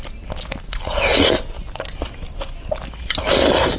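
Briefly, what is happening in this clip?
A mouth chewing and slurping spicy noodles: continuous wet chewing clicks, with about seven longer, stronger slurps spread through.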